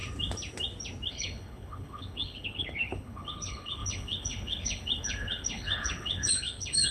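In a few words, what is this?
nestling birds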